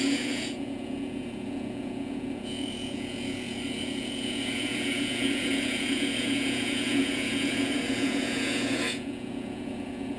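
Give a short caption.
Small wood lathe running with a steady motor hum while a turning tool cuts the spinning wooden roof blank.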